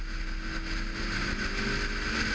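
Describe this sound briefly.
Honda S2000's 2.0-litre four-cylinder engine being driven hard on track, its pitch climbing under acceleration and falling back several times as the driver shifts and lifts for corners.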